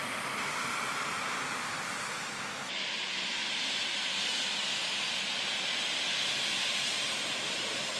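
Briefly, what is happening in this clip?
Jet airliner engines running at low taxi power: a steady rushing hiss with a faint high whine.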